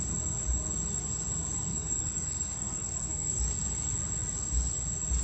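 Steady high-pitched insect drone over a low rumble, with a few dull low thumps.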